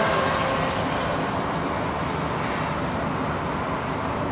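Steady engine and tyre noise of a car driving along a road, heard from inside the cabin.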